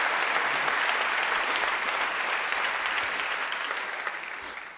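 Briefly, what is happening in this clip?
Large theatre audience applauding.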